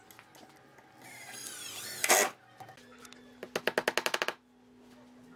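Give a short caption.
Cordless drill driving screws into pine boards, with a short whir that rises in pitch before one loud burst.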